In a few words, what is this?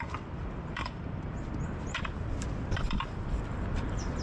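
knocking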